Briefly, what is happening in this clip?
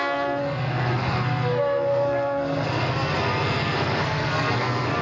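Union Pacific diesel freight locomotives passing close by, sounding the air horn.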